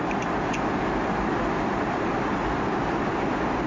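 Steady cabin noise of a Boeing 777-300ER in flight: an even rush of airflow and engine rumble, with a few faint ticks in the first second.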